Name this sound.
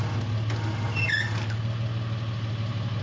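truck engine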